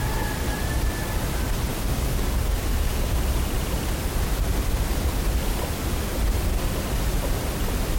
Soundscapes > Nature
20250907 06h33m30 Gergueil Bird
Subject : Ambience recording of Gergueil, at the start of "Brame" season (Stags shouting). My uncle saw some that boars digged a fair bit around fields and so I was trying to record that. Date YMD : 2025 September 07 19h53 Location : Gergueil 21410 Bourgogne-Franche-Comté Côte-d'Or France. GPS = 47.23784608300959, 4.822730587340072 Facing NW. Hardware : Zoom H2n with a sock as a windcover. Held up in a tree using a Smallrig magic arm. Weather : Processing : Removing 1 gain on side channels. Trimmed and normalised in Audacity. Notes : That night, I recorded with 4 microphones around the village.
MS-RAW, H2n, Cote-dOr, France, MS, Bourgogne, night, Zoom, rural, country-side, 21410, countryside, Bourgogne-Franche-Comte, Gergueil